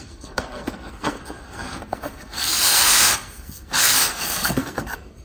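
A steel chainsaw guide bar slid out of its cardboard sleeve: cardboard rubbing and scraping, with two loud drawn-out scrapes about two and three and a half seconds in, and small crinkles and taps around them.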